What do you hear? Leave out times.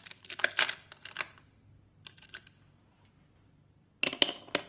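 Marbles rolling and clacking through a wooden block marble run.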